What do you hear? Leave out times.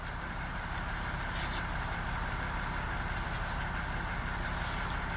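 Mobile crane engines running steadily.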